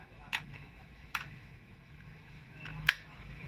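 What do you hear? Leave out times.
Four sharp clicks of hard plastic as a cheap power bank's casing is handled and pried at, the last one the loudest.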